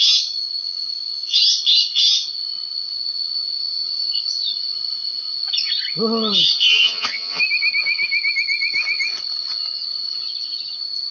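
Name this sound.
bird call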